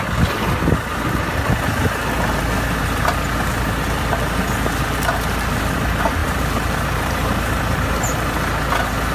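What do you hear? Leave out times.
A vehicle engine running steadily.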